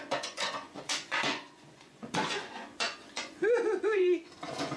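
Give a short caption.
Screwdriver levering at a plasma-cut panel in a steel air-compressor tank, giving a string of sharp metal clinks, taps and scrapes.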